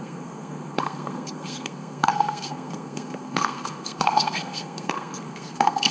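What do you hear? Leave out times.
Pickleball paddles hitting a plastic pickleball back and forth in a rally.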